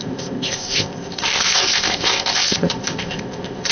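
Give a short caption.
Foil wrappers of Rookie Anthology hockey card packs crinkling and being torn open by hand, in a run of short crackly rustles.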